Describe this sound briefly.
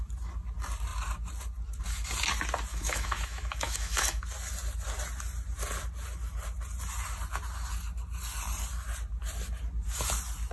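Glossy magazine pages being handled by hand: continuous rustling and crinkling of the paper as the hands rub and smooth the pages, with a few sharper crackles and the rustle of pages turning over.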